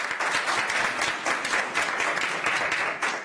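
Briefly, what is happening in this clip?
Classroom audience applauding.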